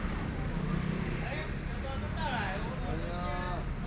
ZhuChang Park, Taipei City - In the corner of the park
In the corner of the park, Community-based park, Traffic Sound, A group of people chatting, Binaural recordings, Zoom H4n+ Soundman OKM II